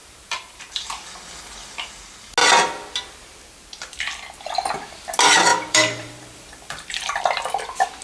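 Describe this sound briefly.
Glass bottles, a metal ladle and a plastic funnel clinking on a steel tray while a thick milk mixture is poured into the bottles. Scattered sharp clinks, with liquid pouring and dripping between them.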